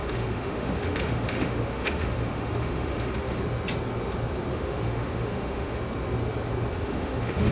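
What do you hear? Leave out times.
Small clicks and light scrapes of a small screwdriver and fingers working on a cassette-deck tape mechanism of plastic and metal parts while a drive belt is fitted.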